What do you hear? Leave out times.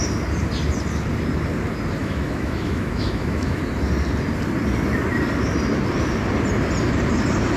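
Outdoor ambience: small birds chirping in short calls here and there over a steady low background noise.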